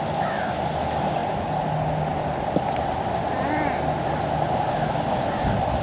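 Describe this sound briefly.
Steady wind blowing, with a few faint short chirps now and then.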